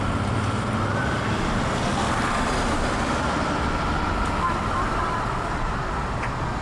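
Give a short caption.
Road traffic.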